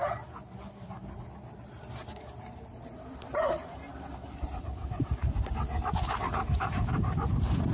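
Chocolate Labrador retriever panting with its mouth open. The panting comes in about halfway through as quick, even breaths and grows louder as the dog comes up close.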